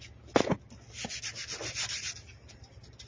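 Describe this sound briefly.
Abrasive paper rubbed back and forth on a copper refrigerant line, cleaning it to bare metal to prepare the leak for brazing.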